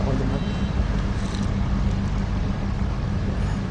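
Steady low-pitched background hum, even in level throughout.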